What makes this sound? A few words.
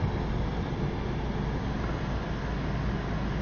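car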